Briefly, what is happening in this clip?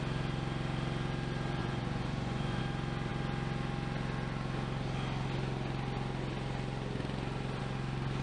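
Shop-built forklift's motor running steadily with a constant low hum while it handles a rack of steel sheet near its 1,000 lb design limit.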